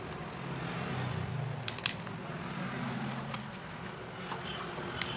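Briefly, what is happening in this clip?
A few small sharp clicks and snaps from a smartphone's plastic frame and parts being pried apart and handled, over a steady low hum of street traffic.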